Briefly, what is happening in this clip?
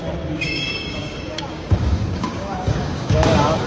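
A badminton rally on an indoor court.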